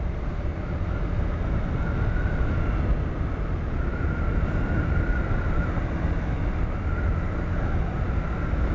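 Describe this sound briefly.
Honda manual-clutch motorcycle's engine running steadily under load on an uphill climb in fourth gear, with wind rushing over the helmet-mounted microphone.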